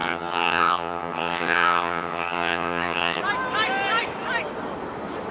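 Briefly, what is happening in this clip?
Rugby players and sideline spectators shouting short, unclear calls during open play, one after another, over a steady outdoor background noise.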